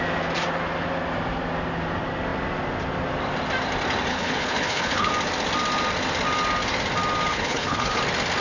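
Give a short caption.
Heavy construction equipment engines running steadily.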